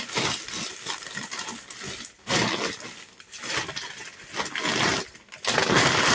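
A plastic bag rustling as clothes are pulled out and handled. The rustling comes in bursts: one at the start, one about halfway through, and a longer one near the end.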